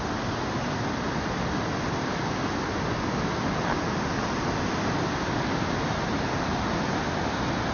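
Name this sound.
river rapids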